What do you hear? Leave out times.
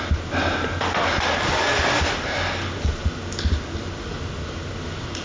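A man breathing hard and fast, out of breath from exertion.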